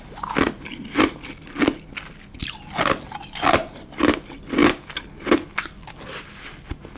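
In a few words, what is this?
ice chewing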